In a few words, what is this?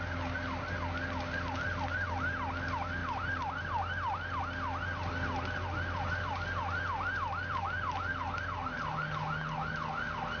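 siren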